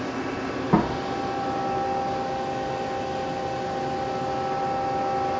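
CNC machining center's chain-type tool magazine indexing to bring up the spindle probe. A sharp clunk about half a second in, then a steady motor whine over the machine's hum.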